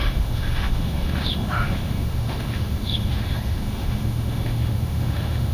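A brief, high voice-like call near the start, then a steady low rumble with a few short, high chirps.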